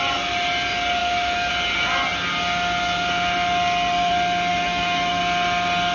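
Steady hum of workshop machinery with a constant high-pitched whine over it.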